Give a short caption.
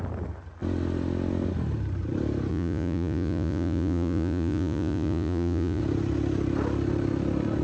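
Motorbike engine running steadily while riding, heard from the rider's seat.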